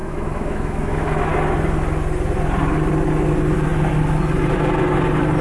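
Helicopter running: a steady engine tone over a rapid low pulsing of the rotor, growing louder over the first second or two and then holding steady.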